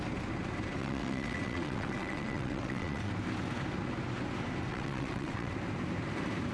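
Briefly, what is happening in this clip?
Heavy road-paving machinery running steadily.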